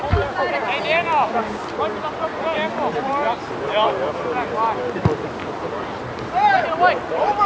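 Distant shouts and calls from players and spectators across an open soccer field, several voices overlapping and rising and falling, with no close voice.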